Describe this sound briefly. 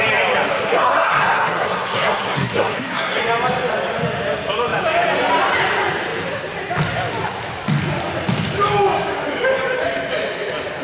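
A group of students talking and calling out over one another in a large echoing sports hall, with running footsteps and a few brief sneaker squeaks on the court floor as they play a chasing game.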